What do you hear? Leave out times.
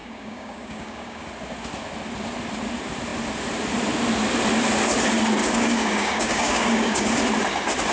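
Toei 5300-series electric commuter train running in on the line.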